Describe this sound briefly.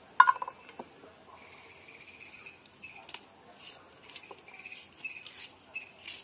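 Crickets chirring steadily in a high, continuous tone.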